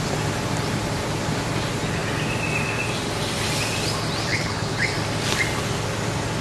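Outdoor forest ambience: a steady background hiss with short bird chirps, more of them in the second half.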